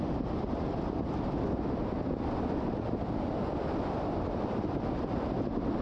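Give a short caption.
Steady road noise of a car driving: a constant rush of tyres and wind.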